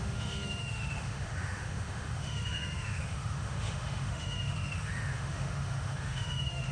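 Sri Lanka Railways Class S12 diesel multiple unit's engine running with a low, steady rumble as the train draws slowly toward the platform. A bird repeats a short, falling trill about every two seconds.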